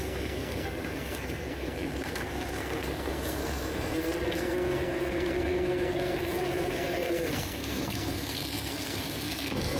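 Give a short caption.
A small tour boat's engine running slowly with a steady hum.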